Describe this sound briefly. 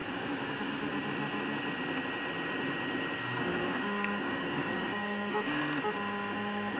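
Prusa i3 3D printer running a print.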